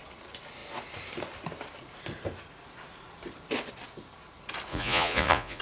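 Hardboard pieces being handled on a workbench: scattered light taps and knocks, then a short, louder rasping scrape about four and a half seconds in.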